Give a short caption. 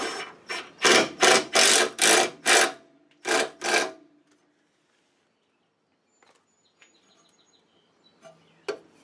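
Ryobi cordless impact driver tightening a bolt on an aluminum A-arm guard in about eight short bursts, with scattered clicks of metal hardware being handled before it.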